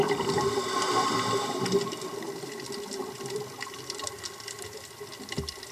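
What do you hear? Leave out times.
Scuba diver breathing through a regulator underwater.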